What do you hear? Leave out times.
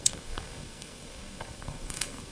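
Cooked king crab shell cracking and snapping as it is pulled apart by hand: a scatter of sharp cracks and small crackles.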